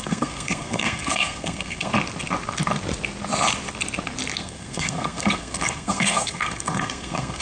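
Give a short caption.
Chihuahua eating brown rice moistened with meat drippings from a small glass bowl: steady wet chewing and smacking.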